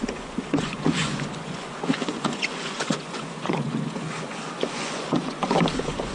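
Irregular knocks, taps and rustles as a landing net and a freshly caught bigfin reef squid are handled in a plastic sit-on-top kayak, with a couple of sharper knocks, one just under a second in and one near six seconds.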